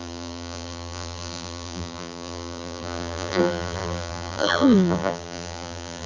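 Steaks sizzling on a charcoal grill grate while barbecue sauce is brushed on and tongs work the meat. About four seconds in comes the loudest sound, short and sliding down in pitch.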